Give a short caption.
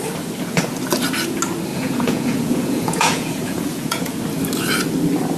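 Metal spoon scooping food out of a tin can and tapping it off onto the feeding spot: faint scattered clicks and scrapes.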